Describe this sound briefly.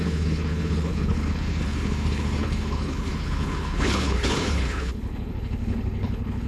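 Yamaha Tenere 700's parallel-twin engine starting and running at idle to warm up before an oil change, with a few short throttle blips that rise and fall in pitch.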